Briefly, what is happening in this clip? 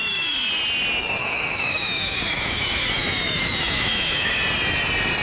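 Maltese ground fireworks (nar tal-art): spinning fire wheels and gerbs pouring out sparks with a loud, steady rushing hiss. Several high whistles ride over it, each slowly falling in pitch.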